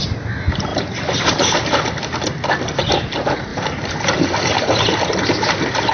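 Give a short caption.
Puppy splashing and pawing at water in a plastic tub.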